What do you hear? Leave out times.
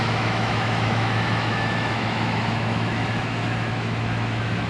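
Jet engines idling on the airfield.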